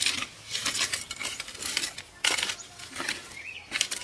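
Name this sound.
hoe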